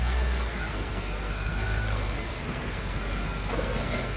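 Hummer H3's engine running at low revs as it crawls over rocks, with a thin steady whine above the low hum.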